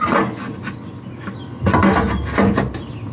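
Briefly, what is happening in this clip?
Irregular knocks, clicks and scraping of the oil pan on a Toyota 2AZ-FE engine as it is worked loose from the block and lowered by hand.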